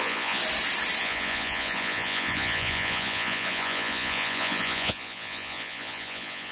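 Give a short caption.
Steady, hissing machine noise of a large belt-driven sawmill bandsaw running.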